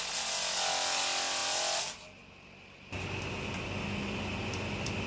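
Bench-mounted table saw ripping a wooden plank lengthwise, a steady hiss with a faint blade whine, which stops about one and a half seconds in. After a short lull, a steady low electric buzz starts and runs on.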